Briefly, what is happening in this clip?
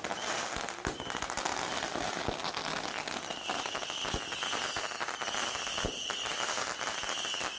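Consumer fireworks going off on the ground.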